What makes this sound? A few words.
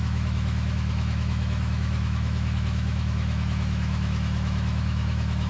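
engine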